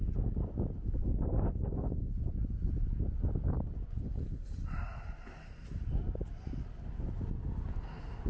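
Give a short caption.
Low rumble of wind buffeting the camera microphone during a walk outdoors.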